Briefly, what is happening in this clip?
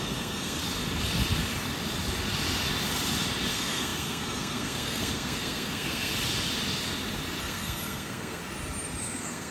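Airbus EC135 twin-turbine helicopter running on the ground with its rotor turning: a steady turbine whine over rotor and engine noise.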